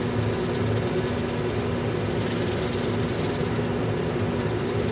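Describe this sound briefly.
Fine beach sand poured from a cup onto wet casting resin in a mold: a faint, steady hiss.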